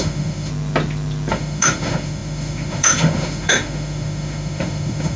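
Metal spoon stirring sour cherries with cinnamon in a white ceramic bowl, clinking against the bowl about half a dozen times at irregular intervals. The sharpest clinks come about one and a half and two and a half seconds in.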